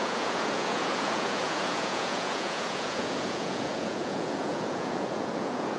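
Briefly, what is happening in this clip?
Ocean surf washing onto a beach.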